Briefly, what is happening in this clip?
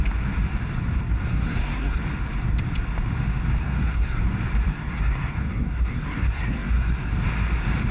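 Steady wind noise rushing over the microphone of a rider-mounted camera on a galloping horse, with the uneven low thudding of the horse's hoofbeats underneath.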